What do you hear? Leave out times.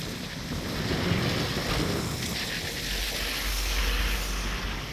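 Wind buffeting the microphone.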